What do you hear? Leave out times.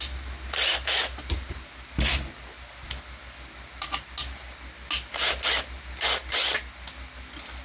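Irregular clicks, taps and clacks of a cordless screwdriver and hard RC car parts being handled and set down.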